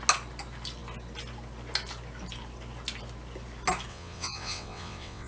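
Metal chopsticks clicking: three sharp clicks about two seconds apart, with a few lighter ticks between, over a steady low hum.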